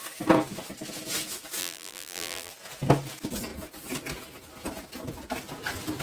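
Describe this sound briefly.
Vacuum-cleaner packaging and plastic accessories being handled while unboxing: rustling with irregular knocks and clicks of hard plastic parts.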